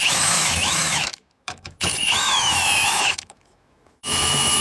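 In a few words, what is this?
power drill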